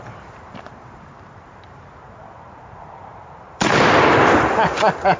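A single shot from an original Remington Rolling Block rifle in .45-70, loaded with black powder and hard-cast lead, about three and a half seconds in; the report is loud and its echo dies away over the next second or so.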